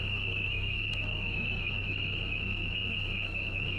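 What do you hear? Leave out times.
A dense chorus of spring peepers, many high peeping calls overlapping without pause, over a low steady drone from a gas-well drilling rig.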